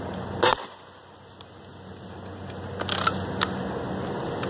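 A Daisy Red Ryder BB gun fires and a balloon bursts: two sharp cracks in quick succession a little over half a second in, the second louder. Around three seconds in come a few faint clicks and a short rustle.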